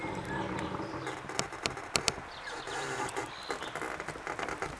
Oberwampach, Luxembourg - Spruce crunches
Two collapsed spruce trees, posed on a big alive spruce. The very small wind makes some quiet crunches on the barks.
1 July 2018, 10:40